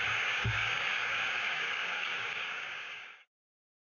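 Audience applauding, with one low thump about half a second in; the applause cuts off suddenly near the end.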